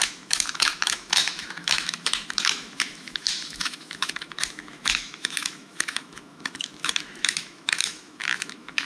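The four number dials of a combination cable bike lock are rolled by hand and scrambled to a new code, giving quick, irregular clicks, several a second.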